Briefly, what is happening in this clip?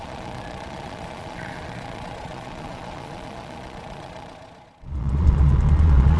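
A 1963 Datsun Bluebird 1200's engine, reconditioned, idles steadily.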